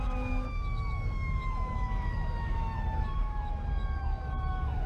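Fire engine's Federal Q2B mechanical siren in a long, slow falling wail that winds back up near the end, over the steady low rumble of the truck's Detroit Series 60 diesel heard from inside the cab. A steady low horn note cuts off about half a second in.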